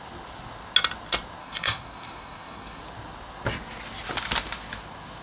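Sharp clicks and taps of hands handling a stripped-down condenser microphone and its cable at a desk: a quick cluster about half a second in, another around three and a half seconds in, and a few small ticks near the end.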